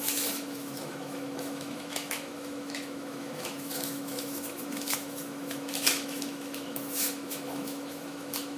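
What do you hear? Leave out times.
Paper yeast sachets being handled and torn open.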